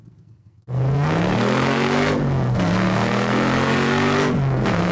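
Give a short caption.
Factory Five Racing Cobra replica's V8 through its side-exit exhaust, idling and blipped up several times.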